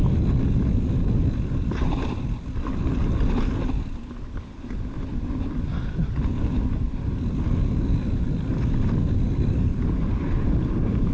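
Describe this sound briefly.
Mountain bike rolling over dirt singletrack, with heavy wind rumble on the microphone and tyre and trail noise, plus occasional knocks and rattles from bumps.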